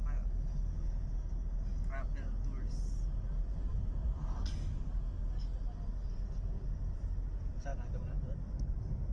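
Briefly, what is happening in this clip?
Steady low rumble of a moving vehicle heard from inside the cabin.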